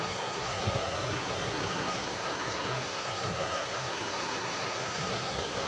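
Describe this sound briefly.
A steady, even hiss with a faint high hum that does not change.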